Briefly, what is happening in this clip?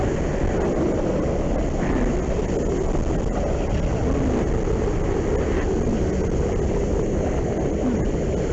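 A fire hose flowing a wide fog pattern onto a burning rail tank car: the water spray and the fire together make one steady, very loud rushing noise that overloads the microphone.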